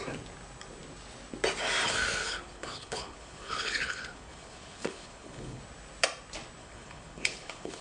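Three short bursts of rubbing and rustling, followed by a few sharp clicks in the second half: hands and sweater sleeves brushing against a knit sweater while signing.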